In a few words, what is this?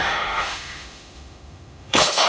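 pistol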